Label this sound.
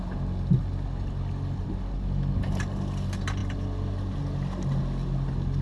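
outboard motor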